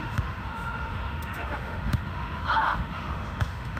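A volleyball being struck by players' hands and forearms during a beach volleyball rally: three sharp slaps a second and a half or so apart, like a pass, set and attack.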